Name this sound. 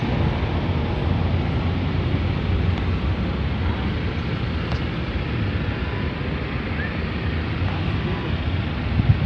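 traffic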